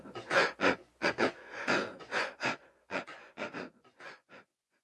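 A person panting, quick breaths in an uneven run of about three a second, growing fainter and stopping about four and a half seconds in.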